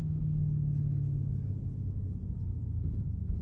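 Supercharged 6.2-litre LT4 V8 of a 2020 Chevrolet Camaro ZL1 1LE, heard from inside the closed cabin while driving at low speed. It makes a steady low drone that sinks slightly in pitch, over road rumble.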